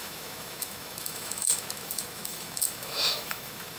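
Hands handling a deck of tarot cards: a few faint clicks, the sharpest about one and a half seconds in, and a soft rustle near the end.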